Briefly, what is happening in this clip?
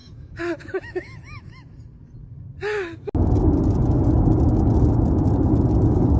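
Cats meowing: a handful of short meows, each rising and falling in pitch.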